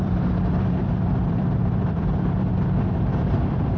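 A car cruising at highway speed, heard from inside the cabin: a steady engine drone over loud road and wind noise.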